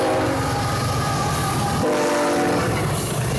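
Diesel locomotive air horn blowing a grade-crossing signal as a fast freight train passes close by. A held chord ends about half a second in, a short blast follows about halfway through, and a long blast begins near the end. The locomotives' engines and the rumble and clatter of the wheels on the rails fill the gaps between blasts.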